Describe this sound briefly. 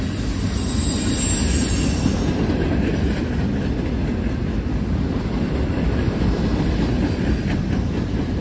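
Train cars rolling past on the rails, a steady rumble and clatter of wheels.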